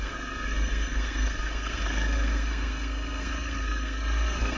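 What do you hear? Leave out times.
Husaberg FE450 enduro motorcycle's single-cylinder four-stroke engine running under way on a dirt trail, its note rising and falling with the throttle.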